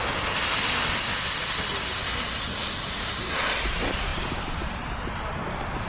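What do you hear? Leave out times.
Weco Fantastic 4 single-shot firework tubes going off: a long fizzing hiss.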